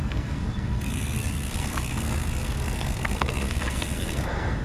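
Steady rumble of wind on the microphone and tyre noise from a bicycle being ridden along a paved path, with a few light clicks and rattles in the middle.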